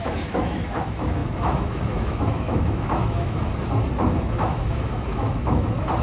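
Paddle steamer Waverley's three-cylinder triple-expansion steam engine and paddle wheels running under way: a steady low rumble with a regular beat about twice a second.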